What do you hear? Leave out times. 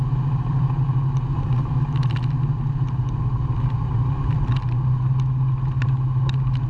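ATV engine running at a steady pace while riding over a rough dirt trail, with scattered clicks and knocks from the machine bouncing over the bumps.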